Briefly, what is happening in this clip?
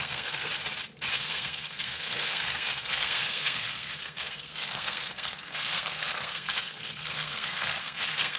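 Aluminium foil crinkling and crackling as it is folded and crimped over a pile of vegetables into a packet.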